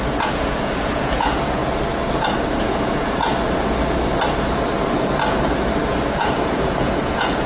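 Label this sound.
clock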